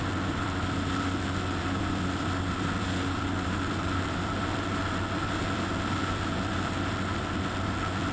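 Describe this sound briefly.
Motor of a camera-carrying model aircraft running steadily in flight, heard up close from on board with rushing air.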